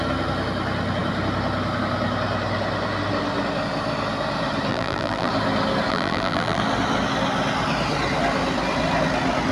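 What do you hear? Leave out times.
Diesel engine of a heavily loaded multi-axle cargo truck pulling uphill under load, a steady low engine drone that grows slightly louder as the truck draws close and passes.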